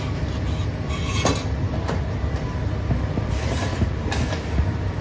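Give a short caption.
A steady low hum from a restaurant kitchen, with a few short clinks and knocks of utensils and dishes at uneven intervals while a dessert is being prepared.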